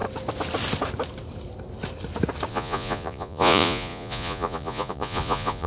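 A hen clucking softly in short, quick notes as she pecks and roots through a pile of dry leaves, with a short burst of leaf rustling about three and a half seconds in.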